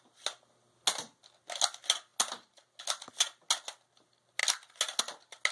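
Nerf Elite Strongarm blaster being worked by hand: a run of sharp plastic clacks from its priming slide and trigger, in irregular groups of two to four, the repaired blaster cycling again.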